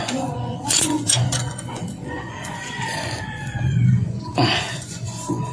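Sharp metal clinks of a wrench against engine-case bolts, two close together about half a second in and another near the end. A rooster crows in the background around the middle.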